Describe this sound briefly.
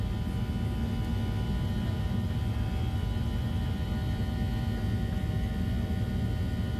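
Two CFM56-7B turbofans of a Boeing 737-700 at takeoff thrust, heard from the cabin over the wing: a steady, loud roar with a steady fan whine and runway rumble during the takeoff roll. The jet lifts off in the latter half.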